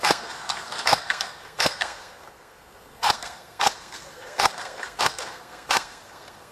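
Airsoft guns firing single shots: about eight sharp cracks, spaced roughly half a second to a second apart, with a short pause partway through.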